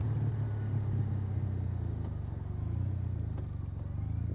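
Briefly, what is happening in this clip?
Kawasaki W800's air-cooled parallel-twin engine through its stock exhaust, running steadily at cruise.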